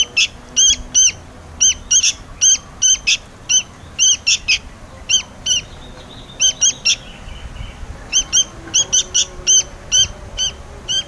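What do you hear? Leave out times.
Sooty-headed bulbul fledgling begging to be fed.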